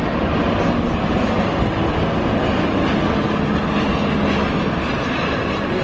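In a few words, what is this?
jet airliner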